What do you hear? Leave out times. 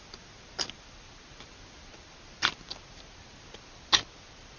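Close-miked eating with the fingers and chewing: a few sharp, wet mouth and finger clicks spread out over a steady hiss.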